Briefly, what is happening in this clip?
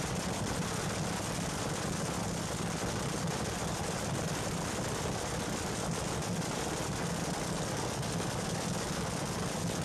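Dragster engine running loud and steady through open exhaust pipes.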